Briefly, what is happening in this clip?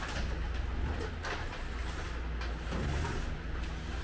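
Aluminum-framed glass sliding door panel being handled and set into its track.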